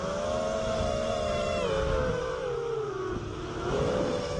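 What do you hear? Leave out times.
Win5 FPV quadcopter's brushless motors whining in flight, the pitch dropping and climbing with the throttle.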